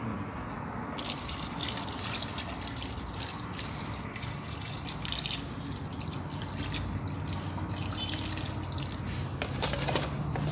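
Water running and splashing, starting about a second in and going on steadily with many small spatters.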